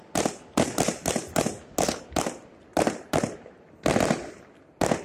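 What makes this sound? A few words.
fireworks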